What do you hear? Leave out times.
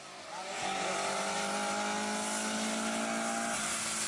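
Hillclimb rally car's engine at high revs as it climbs past.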